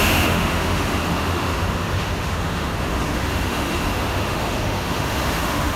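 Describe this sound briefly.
City road traffic: cars and motorbikes passing, a steady engine rumble with louder swells as vehicles go by.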